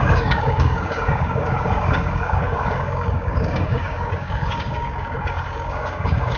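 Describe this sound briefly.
Massey Ferguson MF-260 tractor's diesel engine running steadily under load while it drives a rotavator churning through dry soil. The sound fades gradually as the tractor moves away.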